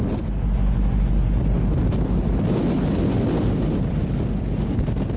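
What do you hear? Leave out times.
Wind buffeting an outdoor microphone in gusts, over a steady low rumble.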